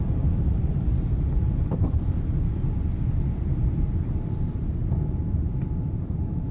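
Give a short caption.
Boeing 787 Dreamliner's jet engines at takeoff thrust, heard from inside the cabin.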